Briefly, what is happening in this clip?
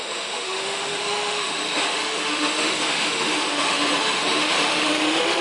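SK450 quadcopter's four Turnigy 2215 900kv brushless motors and propellers spinning up on the ground.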